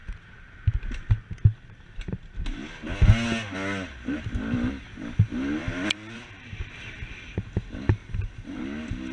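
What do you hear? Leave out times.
Dirt bike engine revving up and falling back again and again as the bike is ridden hard over a rough woodland trail, heard from the rider's helmet camera. Short knocks and thuds from the bike hitting bumps run through it.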